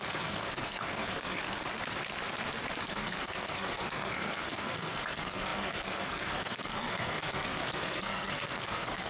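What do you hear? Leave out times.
Steady rain: an even hiss of falling water with many small, scattered drop ticks.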